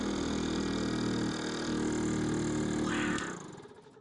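Small electric air compressor running steadily with a loud motor hum, then winding down and stopping about three and a half seconds in.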